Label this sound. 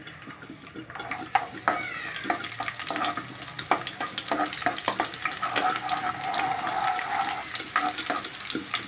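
frying garlic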